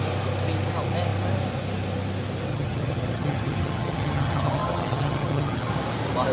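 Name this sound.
vehicle engine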